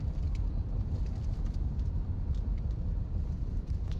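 Steady low rumble of a car driving on a paved road, heard from inside the cabin, with a few faint clicks.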